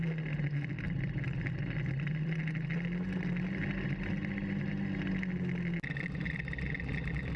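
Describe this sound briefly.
Kart cross buggy's engine running hard, heard onboard.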